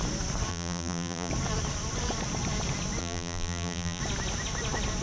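Steady high-pitched insect chorus droning over the creek, with a faint run of rapid, even ticks, about six a second, in the middle.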